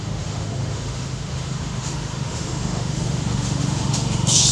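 Steady low engine hum, with a short burst of hissing noise near the end.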